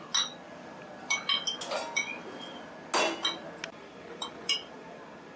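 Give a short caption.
Sharp metallic clicks and clinks: a hand-held spark gas lighter clicking at the stove burner.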